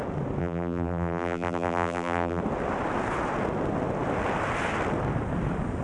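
Wind rushing over the camera microphone during parachute canopy flight, a steady buffeting roar that swells and eases every second or two.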